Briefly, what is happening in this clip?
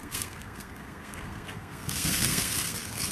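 Thin plastic bags crinkling and rustling as a Pembroke Welsh corgi and a kitten tussle in and around them.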